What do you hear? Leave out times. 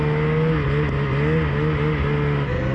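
Snowmobile engine running and revving up and down, its pitch rising and falling continually as it is ridden through deep snow, heard from the rider's seat.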